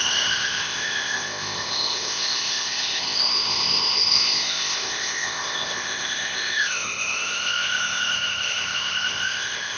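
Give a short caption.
Corded electric drill with a long bit boring lengthwise into a solid hardwood slab.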